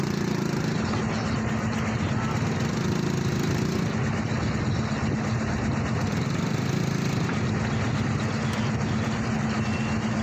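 Small engine idling steadily: a constant low hum over rough noise.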